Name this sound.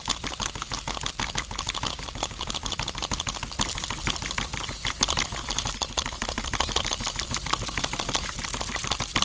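small motor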